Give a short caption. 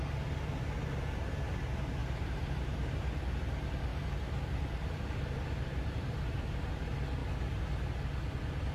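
Aircraft engine drone heard from inside the cabin on approach to land: a steady, loud deep hum with faint steady whining tones above it, unchanging throughout.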